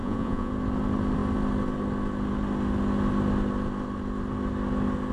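Janus Phoenix 250 motorcycle's single-cylinder engine running at a steady cruising speed, its pitch holding level, with wind rumble on the microphone.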